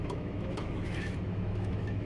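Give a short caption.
Light clicks and taps of a car door's latch rod and plastic rod clips being handled and fitted inside the open door panel, over a steady low hum.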